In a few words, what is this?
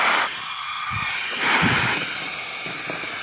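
breathing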